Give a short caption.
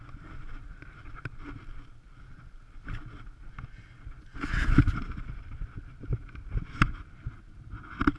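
Irregular rustling, scuffing and knocking of a person moving on foot through brush while stalking.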